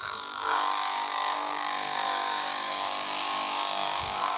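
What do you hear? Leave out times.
Electric water-pump motor converted into a disc sander, running steadily while a plywood board is pressed against its spinning sandpaper disc, giving a motor hum under a grinding rasp.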